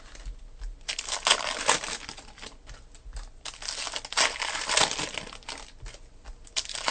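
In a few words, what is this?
foil wrapper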